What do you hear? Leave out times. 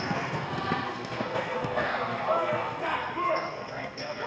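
Basketball dribbled on a hardwood gym floor, the bounces echoing in a large gym, under continuous overlapping shouting and chatter from the people in the gym.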